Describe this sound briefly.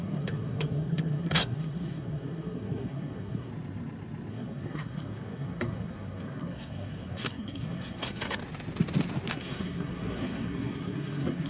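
Steady road and engine noise of a car driving, heard from inside the cabin, with a few sharp clicks scattered through it.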